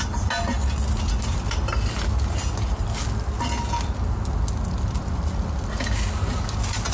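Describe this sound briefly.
Oak-ember cooking fire crackling, with scattered sharp pops over a low steady rumble.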